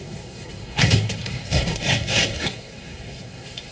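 Handling noises from taking apart a computer power supply's metal case: a sharp knock about a second in, then scraping and rubbing as the parts are moved.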